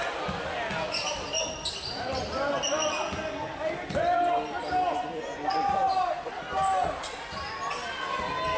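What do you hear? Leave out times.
Basketball dribbling and bouncing on a hardwood gym floor during play, with many short thuds scattered throughout, over a continuous hum of spectators' voices in the hall.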